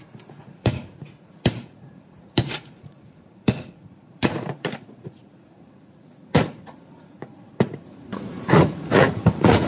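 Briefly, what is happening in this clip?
Irregular sharp metal knocks and clinks from taking apart a rusted electric motor.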